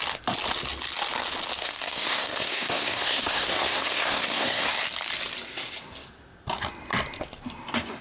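Cellophane shrink wrap on a plastic DVD case crinkling and crackling as it is torn and pulled off for several seconds. Near the end come a few sharp clicks of the plastic case being handled and opened.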